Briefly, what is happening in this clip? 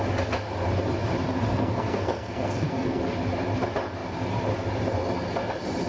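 Passenger train coach rolling along the track, heard from on board.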